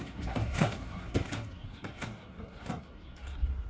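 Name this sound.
crossing barrier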